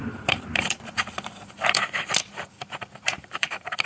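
Makeup brushes rummaged through in a brush holder: irregular light clicks and rattles of handles knocking together, the sharpest about two and a half seconds in.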